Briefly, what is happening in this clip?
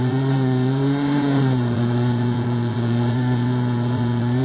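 Stihl MS250 two-stroke chainsaw ripping lengthwise through a cherry log in a chainsaw mill.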